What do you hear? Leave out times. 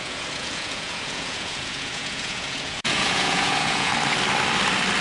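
N-scale model trains running on layout track: a steady hiss and rattle of small wheels on rail with a low motor hum.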